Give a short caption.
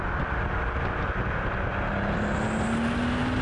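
Renntech-tuned 2006 Mercedes-Benz S65 AMG's twin-turbo V12 through its stock exhaust, heard at the tailpipes while driving. It makes a full-throttle pull.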